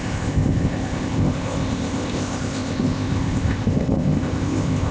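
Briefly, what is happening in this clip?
Motorcycle engine running as the bike rides along in traffic, heard from the rider's seat.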